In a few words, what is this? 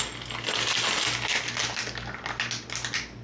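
plastic bag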